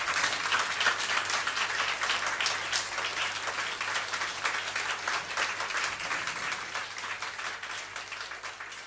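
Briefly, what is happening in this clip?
A small audience applauding.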